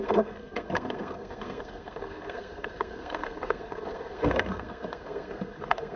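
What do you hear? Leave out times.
Sailing yacht underway through a turn: wind and water rush past while the crew haul sheets and crank a winch, with irregular rattling and scraping of lines and deck hardware.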